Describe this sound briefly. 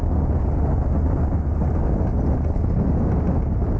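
Steady underbody rumble of a Nissan GQ Patrol rolling along a limestone road: tyre and chassis noise with faint scattered rattles, which the owner puts down to plenty of loose parts underneath.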